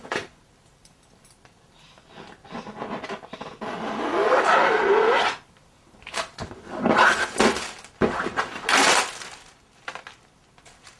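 Artist's canvases being handled: a long scraping rub with a wavering pitch, then a quick run of knocks and rubbing, the sharpest knock about seven and a half seconds in.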